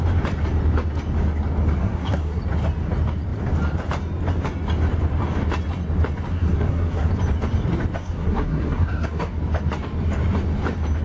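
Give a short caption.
Freight train boxcars rolling past close by: a steady low rumble of steel wheels on the rails, with frequent clicks and clacks as the wheels cross rail joints.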